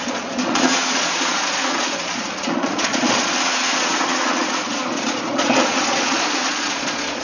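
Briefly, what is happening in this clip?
Small corn sheller machine running and stripping kernels from the cobs: a motor running under dense rattling and crunching of kernels, easing briefly a few times.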